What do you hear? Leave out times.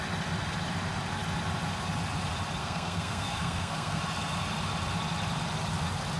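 Yanmar AW82V combine harvester running steadily at working speed: a constant low diesel engine drone with a broad mechanical rush from the machinery over it.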